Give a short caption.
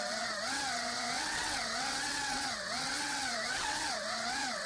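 FPV quadcopter's brushless motors and propellers buzzing up close on the drone's own camera, the pitch rising and falling constantly with the throttle.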